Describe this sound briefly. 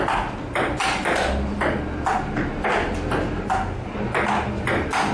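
Table tennis rally.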